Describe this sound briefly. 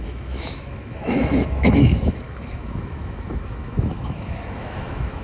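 Street ambience: a steady low rumble of traffic and wind buffeting the microphone.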